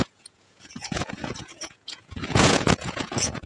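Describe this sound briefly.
Close-up crunching of puffed rice mixed with ghugni being chewed, in two long spells.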